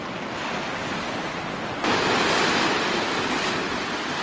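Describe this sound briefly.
Sea surf washing and breaking over rocks below a cliff, a steady rushing hiss, with wind rumbling on the microphone.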